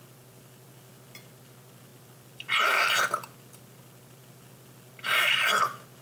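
A boy makes two short throaty vocal sounds with his mouth full while eating from a spoon, about three and five seconds in. A faint steady low hum runs underneath.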